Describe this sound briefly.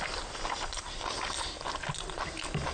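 A person chewing and biting mouthfuls of mutton curry and rice eaten by hand.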